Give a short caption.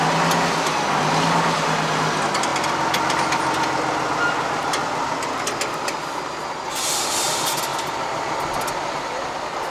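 Diesel engine of an 8x8 trial truck working hard under load, its revs rising and falling as it crawls up a steep dirt bank.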